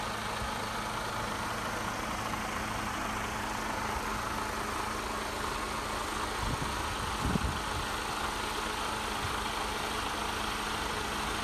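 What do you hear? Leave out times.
Mercedes Actros 2445's diesel engine idling steadily, a 12.8-litre straight-six.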